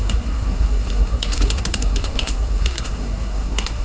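Computer keyboard keys clicking as a command is typed, in irregular clusters of keystrokes with short pauses between them, over a steady low hum.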